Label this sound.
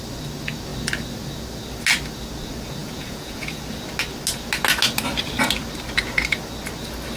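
screwdriver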